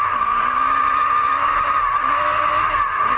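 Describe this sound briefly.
Autocross race car engine at racing revs, picked up by a bonnet-mounted camera, its pitch rising and falling several times as the car drives through the course. A steady rush of wind and tyre noise runs under it, with a constant high hum on top.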